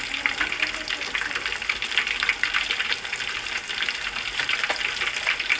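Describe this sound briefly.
Chicken pieces deep-frying in a pan of hot oil: a steady crackling sizzle dense with fine pops.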